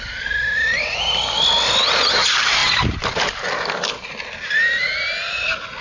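Electric motor and drivetrain of an RC trophy truck whining up in pitch as it accelerates under throttle, twice: one long rising whine, a loud rushing burst around the middle, then a shorter rising whine near the end.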